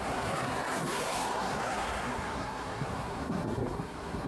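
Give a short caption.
Wind buffeting the microphone.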